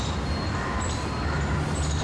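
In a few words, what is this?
bird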